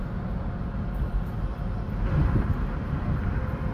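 Steady low rumble of tyre and engine noise heard inside a car's cabin at highway speed, swelling briefly about two seconds in as another vehicle passes close alongside.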